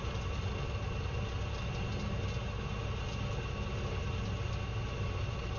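Douglas DC-6's Pratt & Whitney R-2800 radial piston engine running steadily, heard from inside the cockpit as a constant low drone.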